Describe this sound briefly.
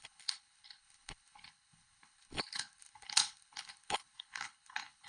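Alaskan Malamute gnawing a big turkey bone.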